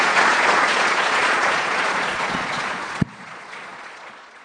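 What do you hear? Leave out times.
Audience applauding.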